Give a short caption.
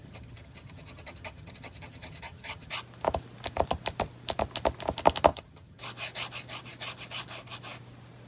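Posca paint marker tip scratching and rubbing over a painting board in quick short strokes.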